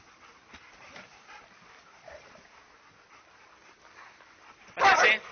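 A pack of dogs in a group play yard: low background noise of the dogs for about five seconds, then a loud, brief burst of barking.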